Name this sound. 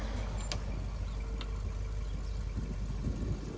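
car engine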